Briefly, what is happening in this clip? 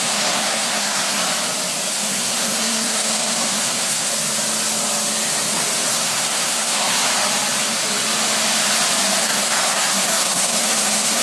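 Nilfisk BA531D scrubber dryer running: a steady motor hum with an even hiss, holding level throughout.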